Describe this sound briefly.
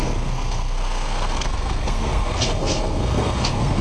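Truck's diesel engine running steadily with the power take-off engaged while the load is dumped.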